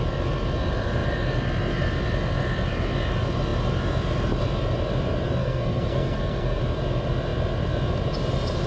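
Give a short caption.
A 4-ton air-conditioning condenser running steadily: fan and compressor giving a constant rushing noise over a low hum.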